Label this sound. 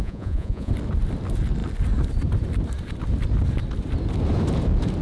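running footsteps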